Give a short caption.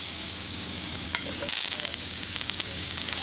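Roasted venison loin sizzling in a pan of hot butter with garlic and thyme as it is turned with tongs.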